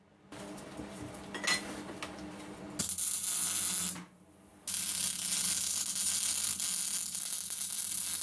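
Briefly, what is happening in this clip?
A ratchet wrench clicking as a nut is tightened on a bolt.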